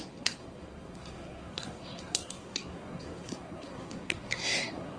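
Foil-and-paper suture packet being peeled open and handled: scattered crisp crinkles and clicks, with a brief rustle near the end as the paper needle folder is drawn out.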